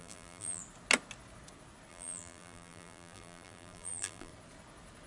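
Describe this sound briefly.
A few sharp metallic clicks.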